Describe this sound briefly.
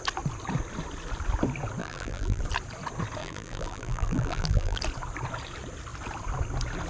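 Paddling a small boat on a creek.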